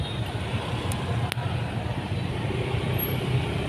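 Road traffic noise from a dense, slow-moving jam of motorbikes and cars: a steady mix of engines running, heard from among the traffic. There is a single sharp click about one and a half seconds in.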